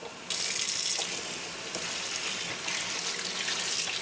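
Kitchen tap running into a sink, its water splashing over fresh okra pods being rinsed. The rush of water starts about half a second in and then runs steadily with small swells.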